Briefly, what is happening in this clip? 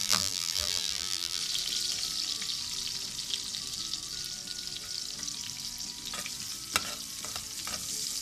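Sliced red onions sizzling in hot oil in a stainless steel pot, with a steady high hiss. They are stirred now and then, giving a few sharp clicks of the utensil against the pot.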